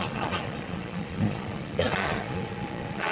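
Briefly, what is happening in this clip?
Kobelco hydraulic excavator's diesel engine running steadily under load, with irregular clanks and scrapes as the bucket works earth and stones.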